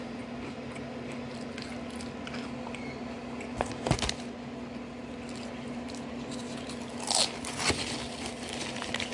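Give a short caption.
Foil chip bag crinkling and barbecue potato chips rustling and crunching as a hand digs through them.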